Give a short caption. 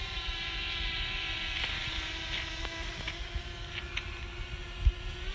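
Quadcopter drone's propeller motors whining in flight.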